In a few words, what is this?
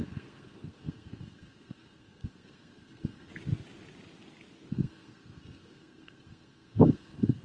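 wind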